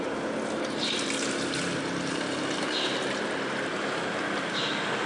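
Green liquid car-wash soap poured from a plastic measuring cup into a plastic sprayer bottle: a thin trickle of liquid filling the bottle, over a steady background hum.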